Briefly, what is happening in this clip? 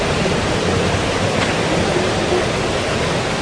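Steady rush of flowing water, an even hiss with no break, broken only by a couple of faint clicks.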